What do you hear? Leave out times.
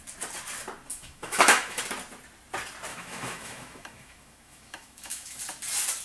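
Hands handling a box of hockey card packs: cardboard and pack wrappers rustling and clicking.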